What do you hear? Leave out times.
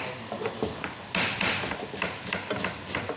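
Sliced onions frying with a steady sizzle in a pan, stirred with a wooden spoon, with irregular taps and knocks of the spoon on the pan and a knife on a cutting board.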